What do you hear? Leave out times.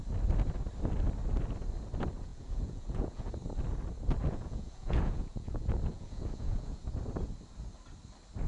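Replica Puffing Billy steam locomotive running slowly.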